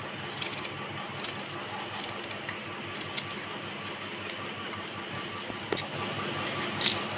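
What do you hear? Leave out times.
Small knife clicking through an onion held in the hand, slices dropping into a steel bowl.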